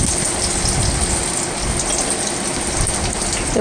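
Chopped garlic and green chillies sizzling in hot oil in an aluminium wok: a steady, gentle crackle.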